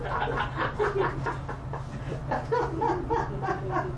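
A man laughing in two bouts of quick ha-ha pulses, the second starting about two and a half seconds in, over a low steady hum.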